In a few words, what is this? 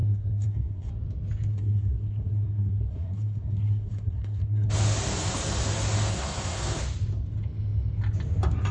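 hiss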